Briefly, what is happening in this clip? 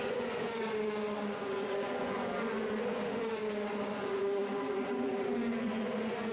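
Race car engines running at high revs as cars pass along a straight, their pitch rising and falling in waves.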